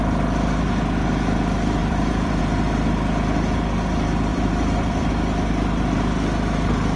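Predator 3500 inverter generator's small gasoline engine running steadily at an even pitch.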